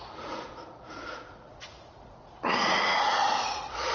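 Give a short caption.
A man's heavy, forceful breaths from the exertion of lifting weights.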